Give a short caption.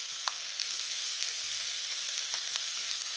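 Chopped capsicum and onion sizzling in hot oil as they sauté in a kadai, a steady frying hiss, with a steel spoon scraping and clicking against the pan now and then as it stirs.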